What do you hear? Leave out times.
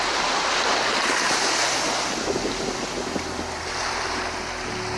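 Ocean surf breaking and washing up a sandy beach.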